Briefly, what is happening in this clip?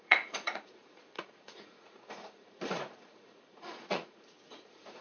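Kitchenware being handled: about ten irregular, sharp clinks and knocks of dishes and utensils.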